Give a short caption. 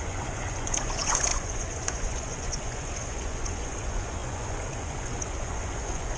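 Shallow mountain river's current running steadily over rocks.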